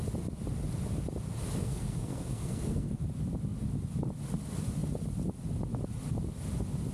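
Storm wind buffeting the microphone: a loud low rumble that rises and falls unevenly, with choppy, whitecapped water splashing underneath.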